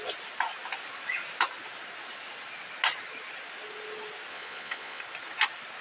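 A few scattered sharp clicks and knocks against a quiet background, the loudest about three seconds in and another clear one near the end.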